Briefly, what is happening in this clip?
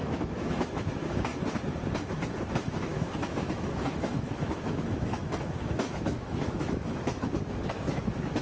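A train running along the track: a steady rolling noise with a dense, continual run of wheel clicks on the rails.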